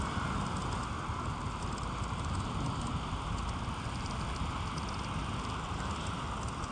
tent at the beach, fluttering strap, sound of the north sea
(Sony PCM D50, DPA4060)
13 September, ~17:00